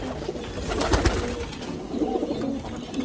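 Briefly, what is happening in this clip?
Domestic pigeons cooing in a loft, a steady low murmur of overlapping calls.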